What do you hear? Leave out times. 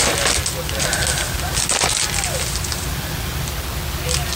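Mostly quiet room tone with a few faint, short rustles and clicks of tissue packing paper being handled in a cardboard box.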